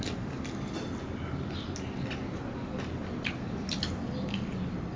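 Eating sounds: a mouth chewing rice and fingers mixing rice with curry on a steel plate, giving soft scattered clicks and squishes over a steady low background hum.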